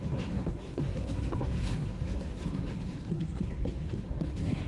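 Wooden spatula stirring chopped vegetables in a metal pot, knocking irregularly against its sides and bottom.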